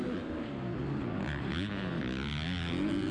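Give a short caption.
A 250cc four-stroke motocross bike heard from on board at race pace. The engine revs up and falls off again and again through the corners and jumps.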